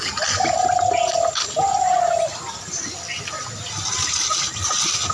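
A bird calling twice, two drawn-out, slightly falling whistled notes about half a second in. Behind them, scattered crackling of dry twigs and leaves as the cattle nose through the brush pile.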